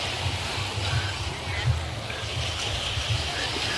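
Wind buffeting the phone's microphone in an uneven low rumble, over a steady wash of surf on the beach.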